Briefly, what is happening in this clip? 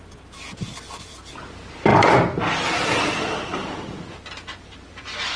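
A few knocks and rubs as the plywood workpiece is handled.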